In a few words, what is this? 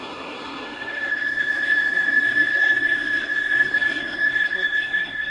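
metal lathe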